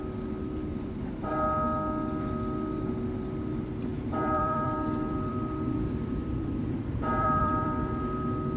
koeln, window, descending thunder & rain - koeln, st. severin, church bell
after a thunderstorm.
recorded june 22nd, 2008.
project: "hasenbrot - a private sound diary"